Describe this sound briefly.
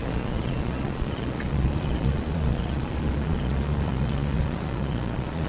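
Insects chirring in a steady high-pitched drone over the low, steady rush and lapping of a shallow river.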